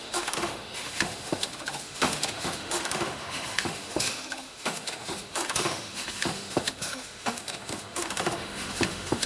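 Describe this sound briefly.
Automatic ultrasonic mask ear-loop welding machine running, its pneumatic cylinders and feed mechanism clacking continuously in a fast, uneven stream of clicks and knocks.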